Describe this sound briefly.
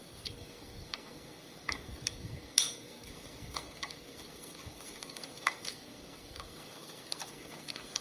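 Screwdriver backing out the screws that hold the oil filter to the valve body of a Chrysler 727 TorqueFlite automatic transmission: small metallic clicks and scrapes.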